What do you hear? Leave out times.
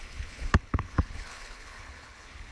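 Whitewater rushing around a kayak, heard through a helmet-mounted action camera, with wind buffeting the microphone.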